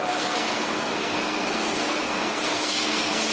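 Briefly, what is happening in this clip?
Steady café room noise: a constant mechanical hum and hiss, with faint voices in the background.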